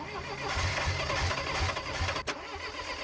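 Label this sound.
skid steer engine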